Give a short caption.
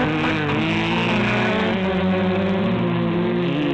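Rally car engines running hard on a dirt track. They build from faint to loud as they approach, rise and fall in pitch as the drivers rev, lift and shift through the loudest passage.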